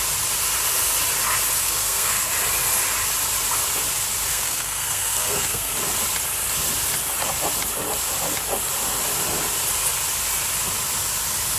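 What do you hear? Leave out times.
High-pressure water jet hissing steadily as it blasts caked mud off a vehicle's wheel arch, over the constant low running of the pressure washer's pump motor.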